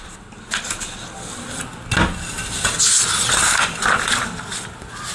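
Sheets of paper being handled and moved to bring a fresh page under the pen: a sharp tap about two seconds in, then about a second of paper rustling and sliding.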